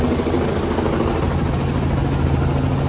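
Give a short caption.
Robinson R44 Raven helicopter's piston engine and rotor running steadily, heard from inside the cabin during a hover-taxi.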